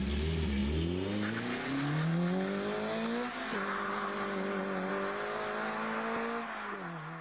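Racing car engine accelerating hard: its pitch climbs for about three seconds, drops sharply at a gear change, holds steady, then falls away near the end.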